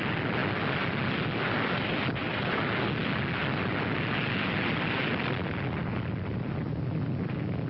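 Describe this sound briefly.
Sustained roar of an atomic bomb explosion: a steady rumbling noise with no single sharp bang.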